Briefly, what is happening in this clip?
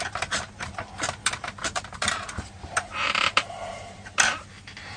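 Irregular clicks, knocks and scrapes of a CRT monitor's circuit board and metal shielding being handled and pried at, a part stuck down with sealant.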